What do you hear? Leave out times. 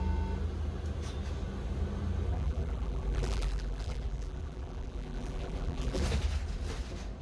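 City bus running, heard from inside the passenger cabin.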